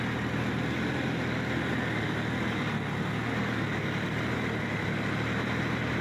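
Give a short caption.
A Sonalika DI-50 RX tractor's diesel engine running steadily as the tractor is driven over wet ground, heard close up from the driver's seat.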